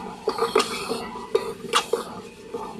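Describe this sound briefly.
A slotted metal spoon stirring chopped vegetables in a metal pot, clinking and scraping against the pot's sides and bottom in quick, irregular strokes.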